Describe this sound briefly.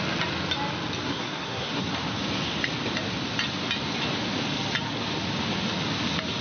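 Food sizzling in a large wok on a hawker's cart, with a metal spatula scraping and clicking against the pan many times as the cook turns it.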